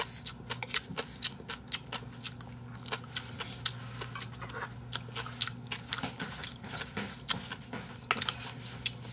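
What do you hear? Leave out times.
Eating at a table: chewing, with quick clicks and taps of chopsticks and a fork against plastic food containers and small dishes, over a faint steady low hum.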